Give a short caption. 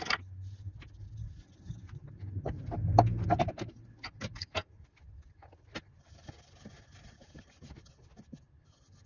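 Scattered metallic clicks, clinks and knocks from a wood lathe's chuck being handled with the motor stopped, as the turned wooden pot is loosened in the jaws.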